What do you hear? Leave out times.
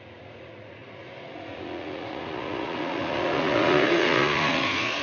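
Motor vehicle engines passing by.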